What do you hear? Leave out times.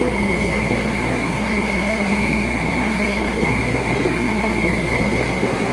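Steady mechanical hum of aquarium equipment, with a constant high whine over it and a low throb that pulses slowly and evenly.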